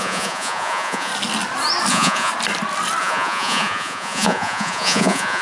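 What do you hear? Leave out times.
Kitchen knife cutting through a pineapple and knocking on a wooden board: a few sharp knocks.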